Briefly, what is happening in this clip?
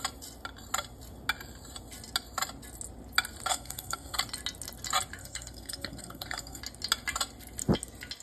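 Hot oil crackling and spitting in a nonstick frying pan.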